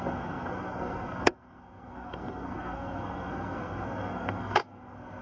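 Two sharp SLR camera shutter clicks about three seconds apart, each followed by the background dropping away and swelling back over a second or so. Underneath, a steady low drone of distant engines.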